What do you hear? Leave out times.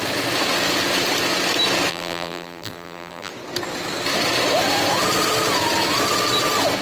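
Electric domestic sewing machine stitching cotton fabric in stops and starts.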